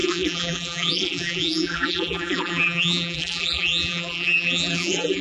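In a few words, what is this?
pigeon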